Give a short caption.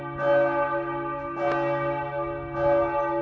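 Several church bells in the tower ringing together in a full peal.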